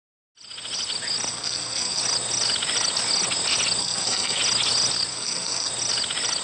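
Insect chorus of crickets: a steady high-pitched trill with rapid, repeating chirps over it, fading in about half a second in.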